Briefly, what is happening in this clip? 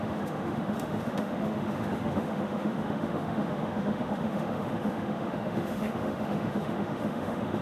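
Steady road and engine noise inside a moving car's cabin: a constant drone with a low hum running under it.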